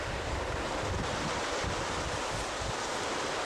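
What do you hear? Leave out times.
Wind blowing across the camera's microphone: a steady rushing noise with uneven low rumbling gusts.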